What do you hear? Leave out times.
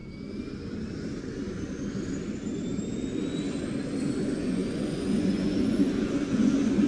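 Helicopter turbine engine spooling up.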